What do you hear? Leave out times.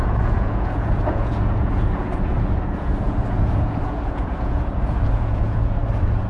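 Steady low rumble of urban traffic with a constant background hum, and a few faint ticks scattered through it.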